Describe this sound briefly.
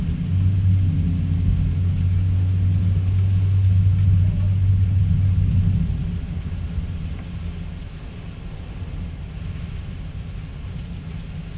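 Thunder rumbling.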